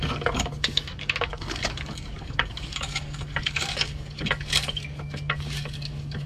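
Hydraulic floor jack being worked under a car: many metallic clicks and clanks from its handle and pump, over a steady low hum.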